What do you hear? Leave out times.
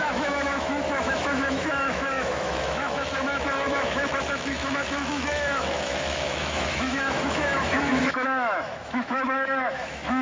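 Autocross race cars' engines running hard around a dirt circuit, their pitch repeatedly rising and falling as they rev and lift, with no pause.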